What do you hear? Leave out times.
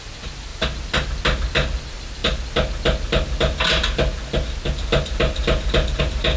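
Hand-tool work in a car's engine bay.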